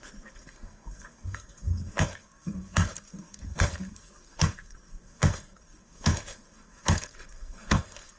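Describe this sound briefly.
A hatchet chopping a slaughtered sheep's leg into pieces.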